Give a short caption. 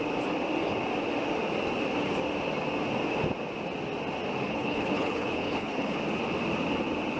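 Pilatus Railway electric rack railcar running on its cogwheel rack track, heard from aboard: a steady running noise with a steady high whine through it.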